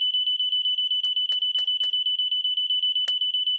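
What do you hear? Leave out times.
Gentex 710CC photoelectric smoke detector sounding its alarm: a loud, shrill single tone with a fast, even pulse, set off by solder smoke drawn into its sensing chamber.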